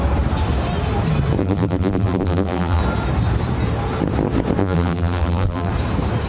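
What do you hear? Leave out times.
Loud, steady rush of wind on the microphone over distant fireworks bursts.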